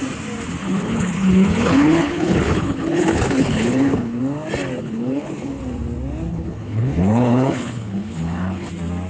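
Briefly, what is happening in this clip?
Car engines revving hard while drifting: the pitch swings up and down over and over.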